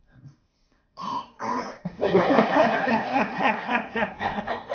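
Several people, a toddler among them, laughing loudly and together from about two seconds in, after two short vocal sounds.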